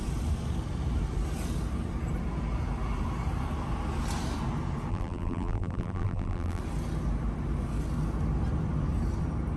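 Steady low rumble of road and engine noise inside a moving car, with two short hisses in the first half.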